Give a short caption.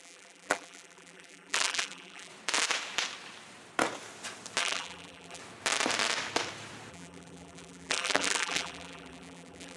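Phantom Fireworks 'Thermal Expansion' 96-shot, 200-gram fireworks cake firing.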